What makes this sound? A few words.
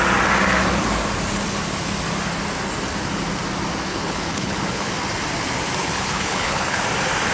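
jet engine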